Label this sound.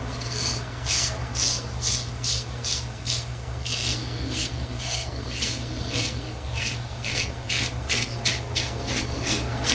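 razor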